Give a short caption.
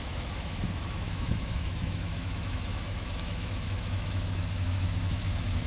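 1989 Chevrolet Silverado pickup's engine idling steadily.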